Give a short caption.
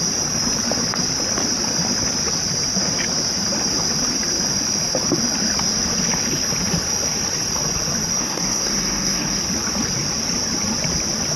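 Insects buzzing steadily in one high, even band, with a few scattered sharp clicks over it.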